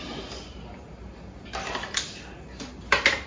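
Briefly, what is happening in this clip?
A few light knocks and clicks of kitchen items being handled on a countertop.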